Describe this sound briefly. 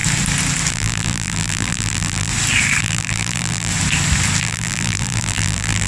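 Takoyaki batter sizzling and crackling in the hot wells of an electric takoyaki pan, with scattered light clicks of a wooden skewer turning the balls.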